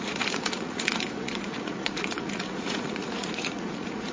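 Small clear plastic parts bags being handled: faint crinkling with scattered light clicks.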